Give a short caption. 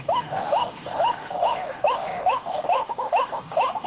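White-breasted waterhen calls played from a bird-trapping lure speaker.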